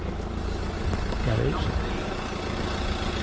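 Steady low rumble of street traffic, with a brief voice about a second in.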